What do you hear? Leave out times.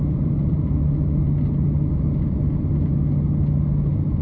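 Jet airliner cabin noise on final approach: a steady rush of engine and airflow with a steady low hum.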